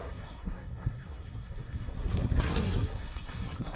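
Kayak paddle blades dipping and splashing in the water, over a low wind rumble on the microphone; the splashing is busiest about halfway through.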